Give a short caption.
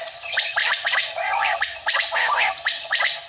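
Common quail (batair) calling.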